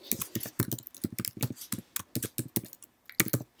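Typing on a computer keyboard: a quick, irregular run of key clicks, with a brief pause about three seconds in.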